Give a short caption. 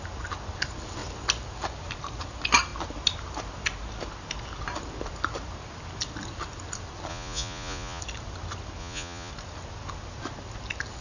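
Close-up chewing of a mouthful of mala xiang guo, a spicy stir-fry of vegetables and pork: soft, wet mouth clicks and small crunches.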